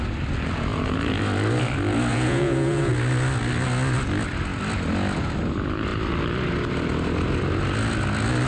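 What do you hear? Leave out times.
Several motocross dirt bikes' engines racing, revving up and down with the throttle and gear changes, more than one engine sounding at once.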